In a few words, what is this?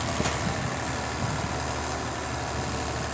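tractor engine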